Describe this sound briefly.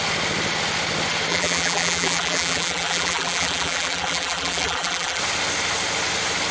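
Sawmill band saw running and ripping lengthwise through a trembesi (rain tree) log: a loud, steady mix of machine drone and blade-cutting noise.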